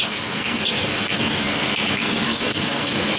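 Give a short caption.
Onion pakoras (gram-flour fritters) deep-frying in hot oil in a wok. The oil sizzles steadily, with frequent sharp crackles and pops.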